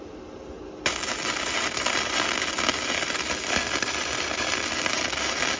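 Wire-feed welder arc crackling steadily as a steel tab is tack-welded onto square steel tubing, starting about a second in and lasting about five seconds.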